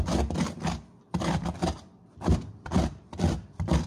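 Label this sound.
food chopping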